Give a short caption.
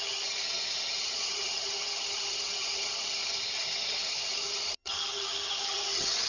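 CNC router spindle running steadily with a router bit carving into a wood board: a constant high whine over a dense cutting hiss, with two very brief gaps.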